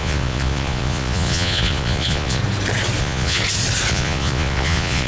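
Sheets of paper stickers rustling and brushing against each other as they are handled and swapped, with a few faint ticks, over a steady low hum.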